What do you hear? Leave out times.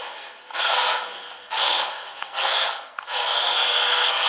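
Small electric drive motor and gears of a toy RC car whirring in repeated short bursts as the throttle is pressed and released.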